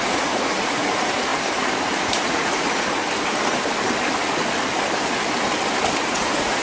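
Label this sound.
stream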